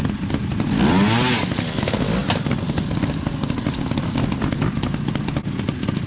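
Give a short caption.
Trials motorcycle engine running at low revs, with three quick throttle blips that rise sharply in pitch.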